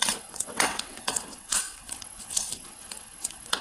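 Cartier Roadster's stainless-steel bracelet and folding clasp being handled and closed: a series of sharp metallic clicks and clinks, about seven in four seconds.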